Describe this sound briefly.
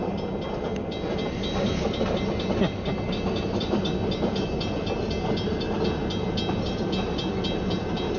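Passenger train with a diesel locomotive rolling slowly across a road grade crossing: a steady rumble of wheels and cars, with the crossing signal's bell ringing in an even rhythm. Heard from inside a car.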